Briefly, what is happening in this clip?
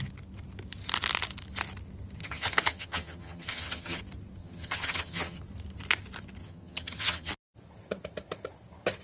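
Slime being worked by hand in three clips. First a soft white slime is squeezed and pulled apart in irregular squishy strokes.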